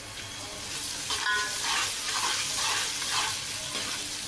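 Onions and whole green chillies sizzling in hot oil in a metal pot, with a metal spoon clanking once against the pot about one and a half seconds in, then scraping through them in strokes about twice a second as they are stirred.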